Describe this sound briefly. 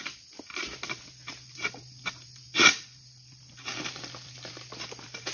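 Oil palm being harvested with a long-pole sickle (egrek): repeated cracking, scraping and rustling of dry palm fronds as they are hooked and cut, with several heavy thumps of cut fronds and fruit falling to the ground.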